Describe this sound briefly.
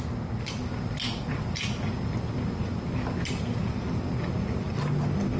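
Close-miked mouth chewing a mouthful of pasta, with a handful of short, crisp clicking bites spread irregularly through.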